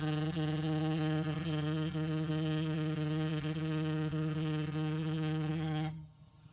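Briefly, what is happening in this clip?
A ship's horn sounding one long, steady blast, a deep tone rich in overtones, as a warning ahead of the demolition charge.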